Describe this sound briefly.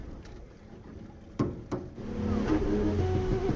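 Water sloshing and splashing against the side of a drifting fishing boat. After a brief break.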